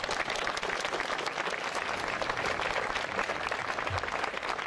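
Audience applauding after a speech, a steady dense clapping from many hands.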